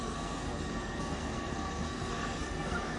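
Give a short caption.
Grapple loader truck's engine and hydraulic pump running steadily, a dense mechanical drone with several steady whining tones.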